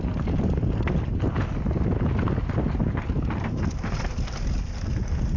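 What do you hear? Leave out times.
Wind buffeting the microphone of a helmet-mounted camera on a mountain bike descending a rocky trail, with a continuous clatter of knocks and rattles from the tyres and bike running over loose rock.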